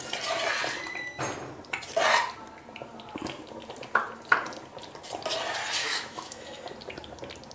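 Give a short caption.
A steel spoon stirring thick spinach kofta gravy in a cooking pot, scraping and clinking against the pot in several short bouts.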